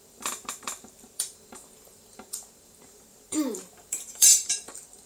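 Metal cutlery clinking against plates: a quick run of light clicks about half a second to a second in, a few scattered ones after, and a louder clatter about four and a half seconds in. A brief falling tone comes just before the clatter.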